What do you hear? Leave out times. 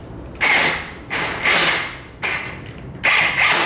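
Cordless impact wrench run in short trigger bursts while tightening a steering-knuckle pinch bolt. It whines briefly when spinning freely.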